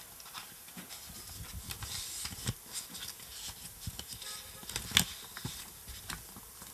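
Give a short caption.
Sheets of paper rustling and shuffling faintly as they are leafed through on a desk, with a few low thumps from a handheld microphone being moved.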